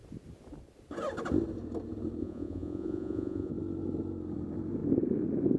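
Motorcycle engine starting about half a second in with a brief burst, then running steadily and growing louder near the end as the bike pulls away.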